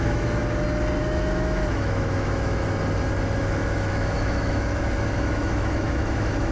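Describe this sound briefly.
HMMWV's 6.5-litre diesel and drivetrain droning steadily from inside the cab while driving with the 4L80E's torque converter switched to unlocked, which keeps engine speed a little higher, under a faint high whine. The engine pitch climbs slowly.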